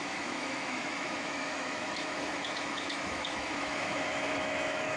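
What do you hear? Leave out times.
3D printer running mid-print, its motors and print-head cooling fan making a steady mechanical hum with a constant whine.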